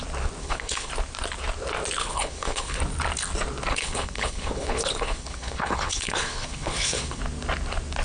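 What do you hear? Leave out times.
Close-miked chewing of a mouthful of chicken biryani rice eaten by hand: a dense, irregular run of wet mouth clicks and lip smacks. A steady low hum lies underneath.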